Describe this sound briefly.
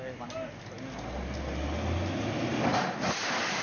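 A load of 12-metre IWF steel beams sliding off the back of a truck and dropping onto the ground.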